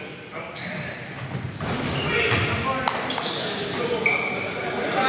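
Live basketball game in a large gym: sneakers squeaking on the court floor and a basketball bouncing, with players' voices calling out in the echoing hall.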